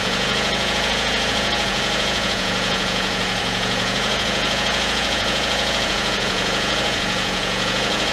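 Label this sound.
car engine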